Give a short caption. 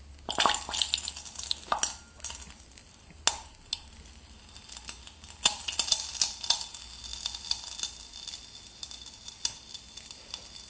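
An egg cracked by hand over a glass beaker, a few sharp cracks of shell.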